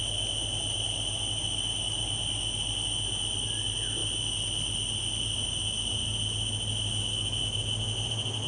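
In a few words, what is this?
insect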